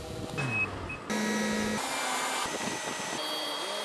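Airport ramp noise from aircraft and ground equipment: a steady mechanical whir with high whining tones, changing abruptly several times.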